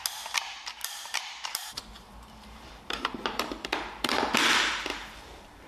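Sharp clicks and knocks of a white plastic kitchen gadget being handled, fitted together and pressed down onto a silicone pastry mat: a string of taps, with the loudest knock about two-thirds through.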